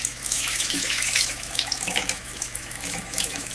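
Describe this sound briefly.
Bathroom tap running into a sink, with splashing as hands scoop water onto a face.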